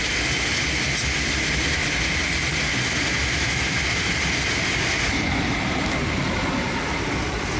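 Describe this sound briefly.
Automatic car-wash rotating brushes scrubbing a car under water spray: a steady whirring, swishing wash noise with scattered sharp ticks and slaps.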